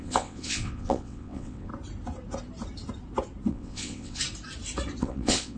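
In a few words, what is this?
cat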